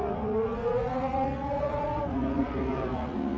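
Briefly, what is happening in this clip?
Kawasaki ZX-10R sport bike's inline-four engine under way.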